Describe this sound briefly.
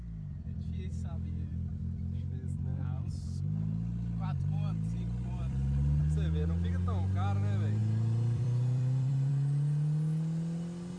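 Turbocharged VW Voyage engine heard from inside the cabin, pulling hard through a gear with its pitch climbing and a faint rising turbo whistle.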